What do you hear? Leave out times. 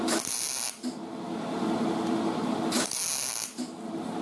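MIG welder laying spot welds one by one along a lap joint in auto body sheet metal.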